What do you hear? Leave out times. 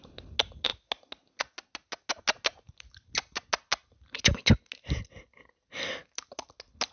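Wet mouth clicks and tongue clicks made right against a lavalier microphone.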